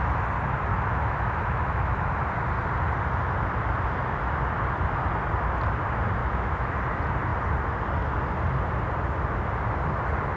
Contención Island Day 9 outer southwest - Walking to the sounds of Contención Island Day 9 Wednesday January 13th
The Drive Moor Place Woodlands Oaklands Avenue Oaklands Grandstand Road High Street Moor Crescent The Drive
A flock of 20 Golden Plovers fly
looping
circling
I lose them as they fly over my head